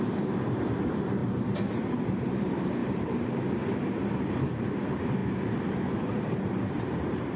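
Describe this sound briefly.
A Shatabdi Express of LHB coaches, behind a WAP-7 electric locomotive, rolling past along the platform as it arrives, with a continuous rumble of wheels on rail.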